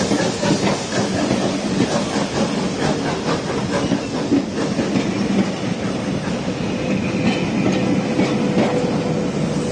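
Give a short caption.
Steam-hauled train behind an LMS 4F 0-6-0 locomotive passing close by, its coaches' wheels clicking over the rail joints, the sound fading as the train draws away.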